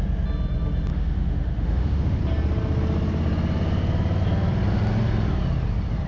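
Motorcycle engine pulling under throttle, its pitch climbing for a few seconds and then dropping back near the end as the throttle eases.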